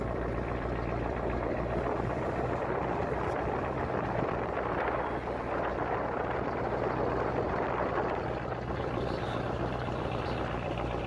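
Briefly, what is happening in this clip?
Boat engine running steadily with a low, constant hum, under a steady rushing noise.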